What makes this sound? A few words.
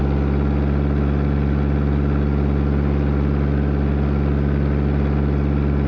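aircraft engine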